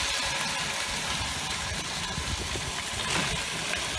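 Raw shad fillets sizzling steadily in hot oil in a frying pan, just after going in, over a low rumble.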